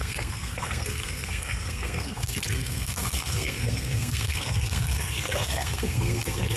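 Fish splashing and thrashing in shallow pond water, a series of small irregular splashes over a steady low rumble of wind on the microphone.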